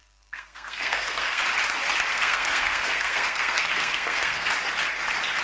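A large room of students applauding, steady dense clapping that starts about half a second in and builds within a second.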